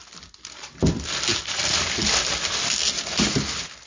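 Clear plastic packaging crinkling and rustling as it is pulled open and handled, with a sharp thump about a second in.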